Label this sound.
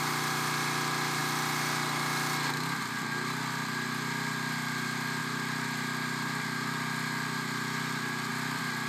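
pressure washer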